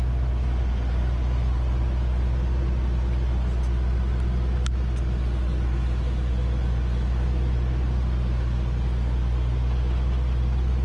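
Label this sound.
truck engine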